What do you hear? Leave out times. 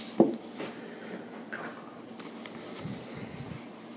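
Pen scratching on paper while inking a drawing, with several sharp taps and knocks and a rustle as the paper is moved.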